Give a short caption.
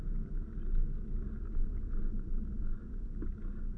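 Steady low rumble of a vehicle rolling along wet paving, with a faint steady hum above it and a few small knocks.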